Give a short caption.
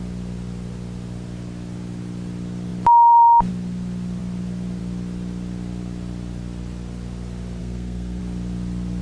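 Steady electrical hum made of several low tones stacked together, with a hiss.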